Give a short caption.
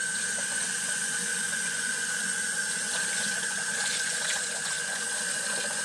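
Tap water running steadily into a pot of water in a sink, refilling the hot-water bath that warms a ferric nitrate etching solution.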